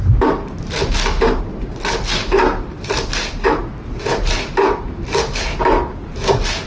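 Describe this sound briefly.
Kitchen knife chopping fresh mint leaves on a wooden cutting board.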